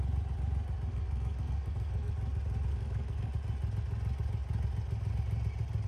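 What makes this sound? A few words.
motorcycle engine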